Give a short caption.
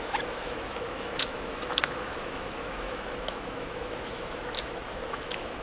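A person chewing and biting chicken wings, with scattered small crackly clicks as the meat is pulled off the bone by hand. A faint steady hum runs underneath.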